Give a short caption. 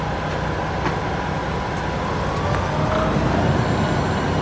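Hino Profia truck's diesel engine idling steadily.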